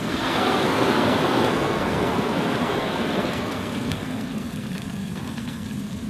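Waves washing over a shingle beach: a hissing rush that swells about half a second in and slowly fades.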